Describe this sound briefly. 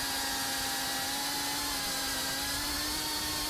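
GEPRC Cinelog 35 cinewhoop's motors and propellers, idling with a low hum.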